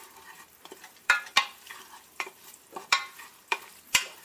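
Onions, whole spices and red chilli powder being stirred in sizzling oil in a pressure cooker: a steady sizzle with about six sharp scrapes and knocks of the stirring utensil against the pot, irregularly spaced.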